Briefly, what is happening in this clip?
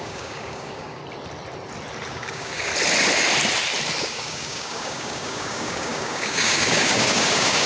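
Sea waves washing in on the shore over a steady low wash of water.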